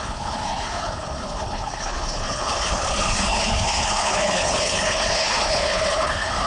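Emax 250 Pro quadcopter's brushless motors and propellers whining. The pitch rises and falls with the throttle, swelling to its loudest about three and a half seconds in.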